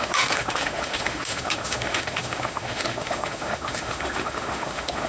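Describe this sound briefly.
A pot of pig head curry simmering with a steady bubbling, while a metal spoon stirring it clinks sharply against the aluminium pot now and then.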